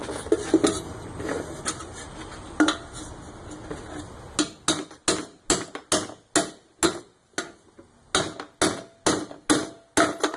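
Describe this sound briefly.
Hammer striking an awl to punch a hole through the side of a steel coffee can. Scattered single blows.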